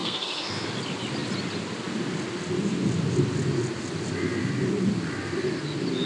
Aufgenommen an einem frühen, leicht windigem, sonnigem Sommerabend.
Eine Gruppe von quirligen kleinen Vögeln fliegt spielerisch und piepsend über das Kornfeld während der Klang eines hoch fliegenden Flugzeuges die Landschaft durchzieht.Der Wind bewegt leicht die Blätter der nahe liegenden Bäume und die Getreideköpfe. Die Klänge der Grillen kommen und gehen mit den Windbewegungen.
Recorded at an early mild windy, but sunny summer evening. Some vivid small birds playful fly across the field chirping, while the sound of a high flying plane crosses the landscape. The wind softly moves the leaves of some nearby trees and the ears of the wheat. The sounds of the crickets come and go with the wind waves.
4 August 2012, 18:30